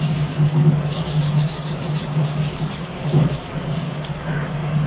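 Manual toothbrush scrubbing teeth in repeated back-and-forth strokes, over a steady low hum.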